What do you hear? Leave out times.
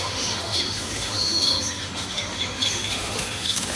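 Small cage birds in an aviary chirping continually in short high calls, with bursts of wing flapping as they fly about.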